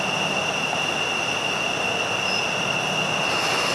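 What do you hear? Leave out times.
Crickets trilling faintly and steadily on one constant high note, with a few short higher chirps scattered through.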